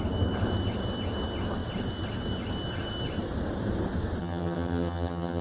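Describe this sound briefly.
Heavy rain falling steadily, with rolling thunder rumbling up several times.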